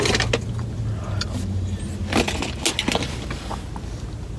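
A few clicks and crackles of a plastic water bottle being picked up and opened, with one sharp, loud click about three seconds in.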